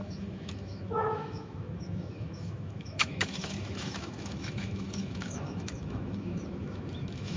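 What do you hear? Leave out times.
Bulbul nestlings giving faint, high squeaky begging cheeps while the dry leaves and twigs of the nest rustle and crackle under a feeding hand.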